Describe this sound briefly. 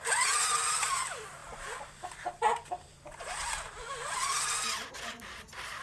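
Several rising-and-falling animal calls, with scattered clicks and knocks.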